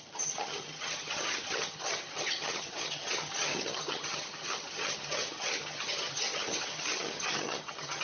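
A hand mixing dry flour and cocoa powder in a bowl: a quick, irregular rustling and scratching of fingers working through the powder and rubbing the bowl, several strokes a second.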